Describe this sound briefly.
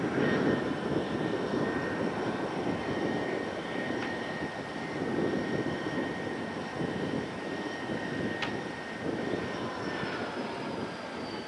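Diesel locomotive working under load as it hauls a loaded grain train up a grade close by.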